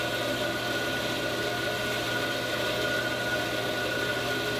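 Jet 14-inch band saw running with no load on its first start-up after a rebuild with new wheel bearings and tires: a steady hum with a thin high whine, running smoothly.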